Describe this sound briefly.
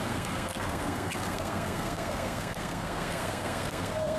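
Steady wash of wind on the microphone and small waves lapping along the shore.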